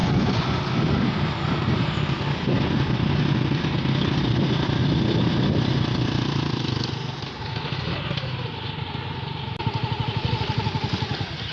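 Honda motorcycle engine running while riding along a dirt track, with wind noise over it; the sound drops noticeably about seven and a half seconds in.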